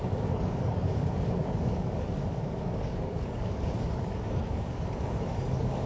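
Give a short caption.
Steady road and tyre noise inside a car cabin cruising at highway speed, a low, even rumble without sudden changes.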